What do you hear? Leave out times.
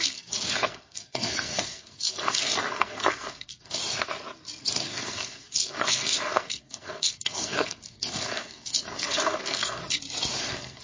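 A metal spoon stirring dry pig-feed pellets in a metal pot: the pellets rattle and the spoon scrapes and clinks against the pot in a continuous, irregular run.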